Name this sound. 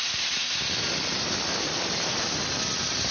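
angle grinder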